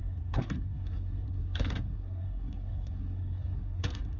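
Steady low rumble of the truck's idling diesel engine, with a few short knocks and clatters of food containers being handled.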